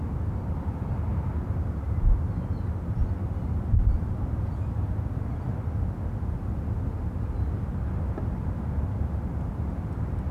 University, Windsor, ON, Canada - Windsor Riverfront
Sounds of the water can be heard quietly in the background, with sounds of the city heard in the distance. Recorded on a TASCAM zoom pointing towards Detroit. I Found it to be very relaxing to sit back and simply listen to the sounds around you for a brief minute or so, especially in such a tranquil location. (Recommended to listen with headphones and increased volume)